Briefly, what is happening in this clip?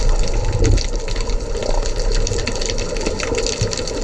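Water rushing and bubbling, heard through an underwater camera's microphone.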